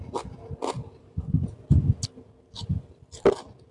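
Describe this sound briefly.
Close-miked chewing of raw young jengkol beans with sambal and rice.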